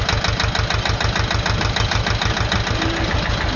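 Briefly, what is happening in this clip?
Same tractor's diesel engine running steadily as the tractor drives along, its firing beat even throughout.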